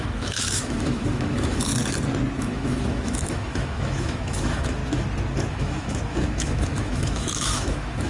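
Mister Potato Daebak Ghost Pepper potato chips, thick and coarse-textured, crunched and chewed by two people eating at once. Sharp bites stand out about half a second in, at about two seconds and near the end.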